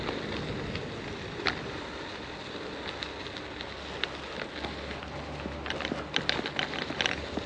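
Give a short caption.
Rain falling: a steady hiss with scattered sharp ticks of drops, some coming in quick clusters.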